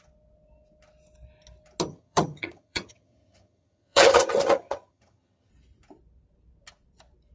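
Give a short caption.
Steel tool clicking and scraping against the steel locking washer on the gearbox output flange bolt as its tab is pried over to lock the bolt.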